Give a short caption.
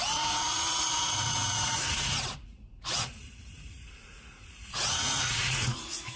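Power drill with a twist bit drilling holes through a car tyre's rubber tread. The motor whines in separate runs.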